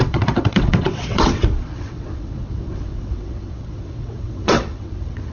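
Handling noise: a scatter of light taps and clicks, with single sharper knocks about one and a half seconds in, near five seconds and at six seconds, over quiet room tone.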